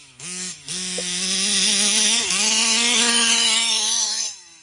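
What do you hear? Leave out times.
1/5-scale RC car's small two-stroke petrol engine revving up and falling back again and again as the car is driven, the owner saying it is still running very rich.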